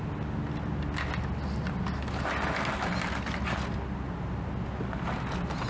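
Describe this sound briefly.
A 1/10 scale RC rock crawler with a brushless motor drives its gears over rocks, with a steady low hum.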